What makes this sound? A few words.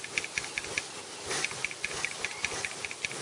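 ticking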